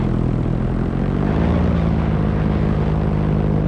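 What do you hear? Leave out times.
Paramotor engine and propeller running steadily in flight, heard from the pilot's seat with wind rush on the microphone.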